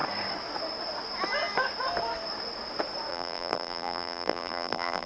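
A steady, high-pitched chorus of night insects, with distant chatter of people and a few sharp knocks.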